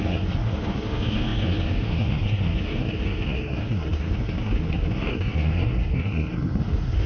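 Airflow rushing and rumbling over the microphone of a wing-mounted camera on a hang glider in flight, with a thin high whistle that wavers in pitch and drops out about six and a half seconds in.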